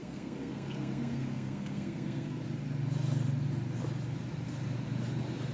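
Low, steady engine hum of a motor vehicle, swelling to its loudest about three seconds in and then easing off, with a few faint clicks of a metal fork against the plate.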